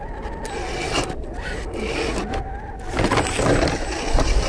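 Radio-controlled scale off-road model driving: a small electric motor whining and tyres scraping and crunching over dirt and stones. The scraping gets louder about three seconds in.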